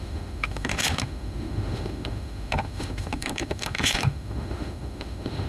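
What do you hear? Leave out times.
Shells being pushed one at a time into a pump-action 12-gauge shotgun's tube magazine.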